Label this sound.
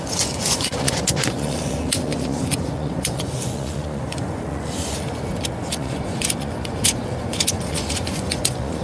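lego model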